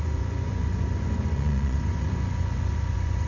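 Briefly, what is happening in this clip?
Kubota utility vehicle's engine idling steadily, with the hiss of water spraying from a sprayer's nozzles.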